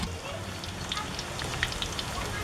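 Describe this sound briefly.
Tempe strips frying in hot oil in a wok: a steady sizzle with many small crackles and a few sharper pops.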